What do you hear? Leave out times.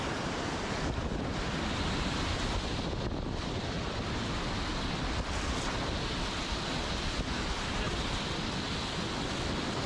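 Rushing whitewater rapids, a steady dense rush of churning water, with wind buffeting the microphone.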